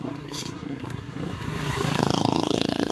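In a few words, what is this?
vehicle engine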